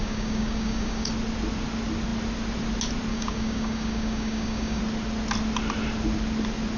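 Scattered clicks from a computer mouse, a second or two apart, with a quick run of three about five and a half seconds in, over a steady low electrical hum.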